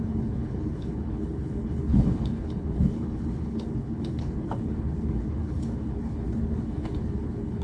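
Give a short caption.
Cabin sound of an Airbus A340-600 taxiing onto the runway: a steady hum from its four Rolls-Royce Trent 500 engines at low power, with occasional light clicks and knocks inside the cabin.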